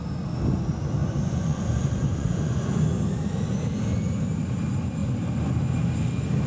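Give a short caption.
Twin jet engines of an easyJet Airbus A319 running near idle with a steady hum and whine.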